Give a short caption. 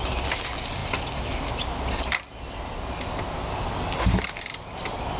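Kick-starting a Honda 350 twin with its electric starter removed.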